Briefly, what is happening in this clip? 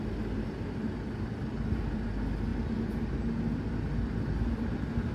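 Outdoor road traffic.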